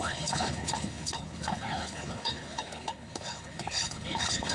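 Cleaver chopping through a thick piece of queenfish on a wooden chopping block: a run of sharp, irregularly spaced knocks, about one or two a second.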